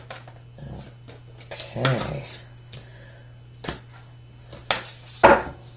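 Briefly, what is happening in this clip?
Large oracle cards being handled and laid down on a cloth-covered table: a scattered series of sharp slaps and clicks.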